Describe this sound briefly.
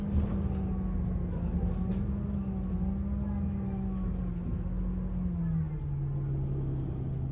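A city bus's motor and drivetrain running while it drives, heard from inside the cabin as a steady low rumble with a humming drone.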